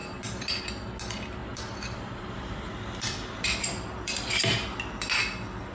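A metal teaspoon scraping and tapping against a small ceramic bowl and the jug's rim as mustard is spooned out: about ten light clicks at uneven intervals, the loudest knock just under four and a half seconds in.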